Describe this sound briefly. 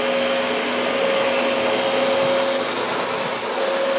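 Dyson DC14 upright vacuum cleaner running while being pushed over a bare concrete floor: a steady motor whine at one pitch over a constant rush of air.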